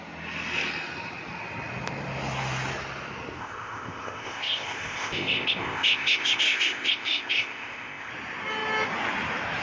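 Airbus A320neo's jet engines as the airliner passes low on final approach: a steady rushing noise that swells about nine seconds in. A rapid run of short, high-pitched toots sounds from about five to seven seconds in, with briefer runs near the end.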